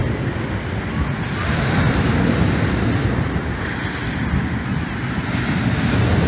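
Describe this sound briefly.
Wind buffeting the microphone.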